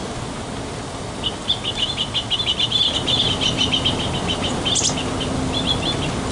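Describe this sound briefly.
Small songbirds chirping.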